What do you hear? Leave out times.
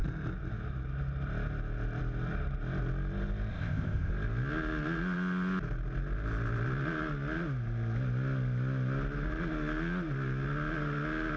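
Honda dirt bike's single-cylinder four-stroke engine under way.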